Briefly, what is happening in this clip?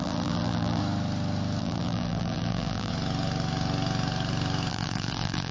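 Honda HRJ216 petrol walk-behind lawn mower, its single-cylinder four-stroke engine running steadily at an even speed.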